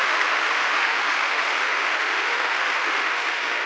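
Audience applauding, a dense steady applause that eases slightly near the end.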